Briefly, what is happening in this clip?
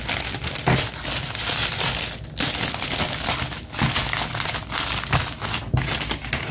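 Clear plastic packaging crinkling and rustling as it is handled, with many small sharp clicks and taps throughout.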